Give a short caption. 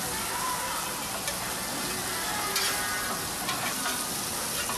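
Beef makchang (grilled entrails) with onions and green onions sizzling steadily on a flat griddle, stirred and tossed with a wooden spatula and metal scraper that scrape and knock against the plate a few times.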